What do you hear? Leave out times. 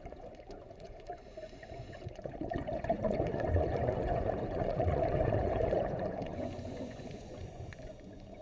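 Scuba diver breathing through a regulator underwater.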